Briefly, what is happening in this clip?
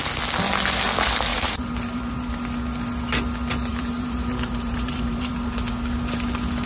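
Chopped vegetables sizzling loudly in hot oil in a wok while a spatula stirs them.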